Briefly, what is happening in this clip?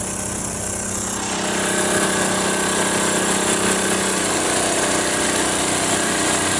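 An engine idling steadily with a constant low hum.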